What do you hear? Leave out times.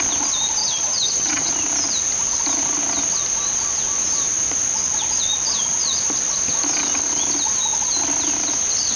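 A steady high-pitched insect trill runs through the whole clip.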